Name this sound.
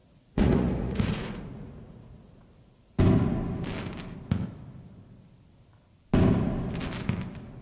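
fireworks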